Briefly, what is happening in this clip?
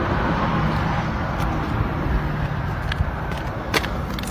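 Steady outdoor background rumble.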